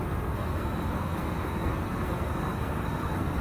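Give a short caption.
Steady in-flight rush of airflow and jet engine noise inside an aerial refueling tanker's boom operator station, with a thin steady high whine.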